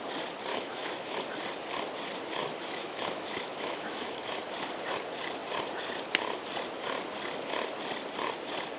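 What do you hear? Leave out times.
Bow drill at work: a wooden spindle driven back and forth by a bow, grinding in a wooden hearth board with an even rhythm of rasping strokes. It is drilling steadily for an ember.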